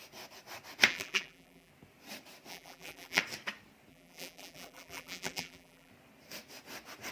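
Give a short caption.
Kitchen knife slicing a large eggplant into rounds on a plastic cutting board.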